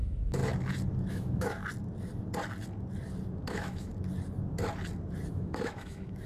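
Dried corn kernels poured onto a wire-mesh drying screen, then scraped across it by hand in short rustling strokes about once a second, over a steady low hum.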